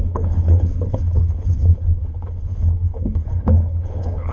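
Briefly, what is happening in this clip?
Mountain bike ridden fast down a rough forest dirt trail: a steady low rumble of wind and tyres on the microphone, with frequent sharp knocks and rattles as the bike hits bumps.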